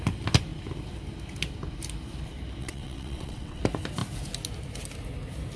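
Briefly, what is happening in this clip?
Handling noise from a pistol: a few light clicks and knocks as it is moved against a glass display case.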